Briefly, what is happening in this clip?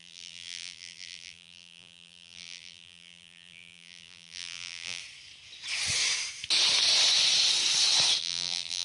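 Hands scratching and rustling through loose soil and leaf litter.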